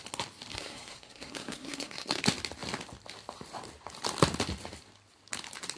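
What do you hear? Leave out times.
Plastic packaging film and bags crinkling and rustling in the hands as items are unwrapped and handled.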